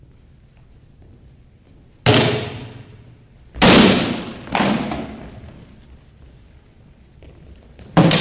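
Sword blows landing on round wooden Viking shields in sparring: four loud cracking impacts, the first about two seconds in, then two close together and a lighter one after them, the last near the end. Each blow echoes in a large hall.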